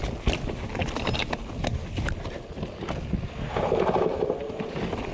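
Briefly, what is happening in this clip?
Mountain bike descending a rough trail: tyres rumbling over rocks and dirt while the bike rattles and knocks, with wind on the microphone.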